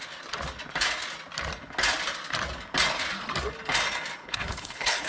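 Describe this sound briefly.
Campground hand water pump being worked.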